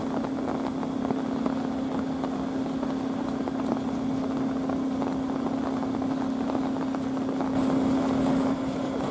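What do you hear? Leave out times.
D51 steam locomotive standing at rest under steam.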